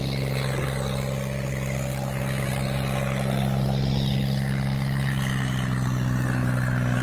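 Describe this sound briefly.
John Deere tractor's diesel engine running hard and steady under heavy load as it drags a disc harrow through soil.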